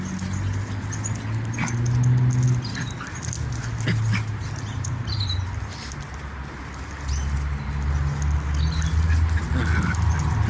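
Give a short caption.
Dogs growling low during rough play, in two long stretches, with scattered light clicks.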